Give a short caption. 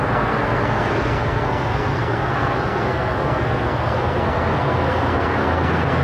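Diesel-electric locomotive engine working hard under power.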